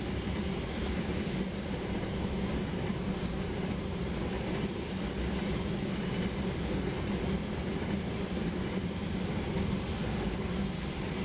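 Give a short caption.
Loaded oil tank cars of a freight train rolling past: a steady, loud run of steel wheels on the rails with clickety-clack over the rail joints.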